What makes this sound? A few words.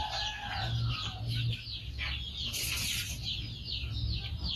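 rooster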